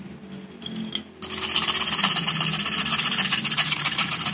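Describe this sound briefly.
A brush scrubbing loosened rust off the steel blade of a small masonry trowel, in two steady bouts.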